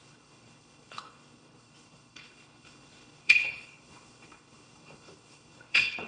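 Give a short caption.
Rolling pin and chopping board knocking on a glass-top stove while chapati dough is rolled out: four sharp knocks.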